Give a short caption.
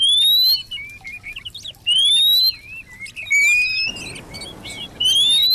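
Female oriental magpie-robin calling.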